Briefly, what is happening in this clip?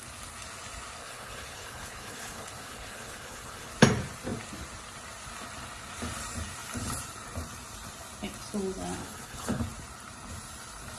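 Taro stolons (lota) sizzling as they fry in spiced onion paste in a stainless steel pot while being stirred with a spoon. A few sharp knocks of the spoon against the pot.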